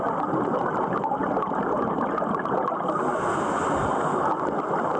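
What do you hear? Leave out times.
Steady underwater rush on a scuba dive.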